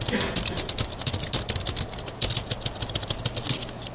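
Typing on a computer keyboard: quick, irregular keystrokes, with a couple of louder key strikes about halfway through and at the end.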